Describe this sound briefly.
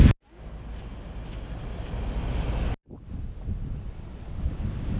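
Wind buffeting the camera microphone.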